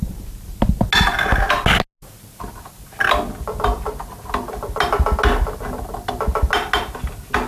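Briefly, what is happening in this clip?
Small parts being handled and fitted into a sewing machine's rotating hook area.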